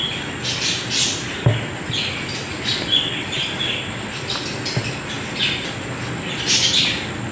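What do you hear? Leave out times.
Wet, sticky squishing of hands mixing mashed boiled potato filling in a plastic bowl, in short irregular bursts, with small bird chirps in the background.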